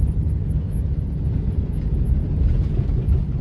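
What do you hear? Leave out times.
Steady low rumble of a vehicle driving slowly on a snow-packed road, heard from inside the cab: an engine drone mixed with tyre noise on the snow.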